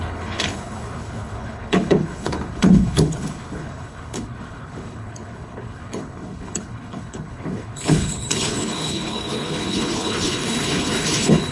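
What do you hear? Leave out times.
Steel parts clank and knock as they are handled.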